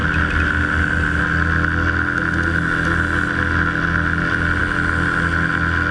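Microlight trike's engine and propeller running steadily in flight, a constant drone.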